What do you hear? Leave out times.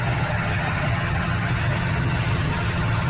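Steady low engine hum with a slow, even throb, like a motor running at idle.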